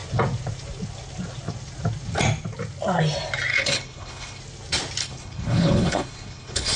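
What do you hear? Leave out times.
Kitchen handling noise while a container of olives is opened and the olives are dished out onto a salad: a scattered series of sharp clicks and knocks of utensils, lid and dishes.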